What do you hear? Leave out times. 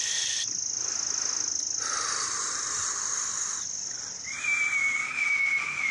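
High, steady whistling tones.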